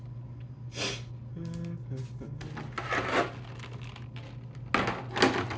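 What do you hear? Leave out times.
Trading cards being slid into soft plastic penny sleeves.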